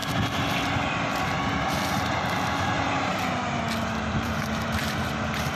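Combine harvester's engine and machinery running steadily while its rear straw drum is emptied onto a heap. The engine hum drops slightly in pitch a little past halfway.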